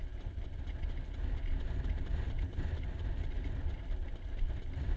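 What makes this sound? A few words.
wind noise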